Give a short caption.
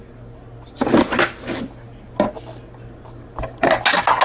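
Plastic shrink-wrap and a foil trading-card pack being torn and crinkled by hand, in short bursts with pauses between them.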